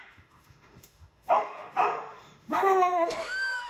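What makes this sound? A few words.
dog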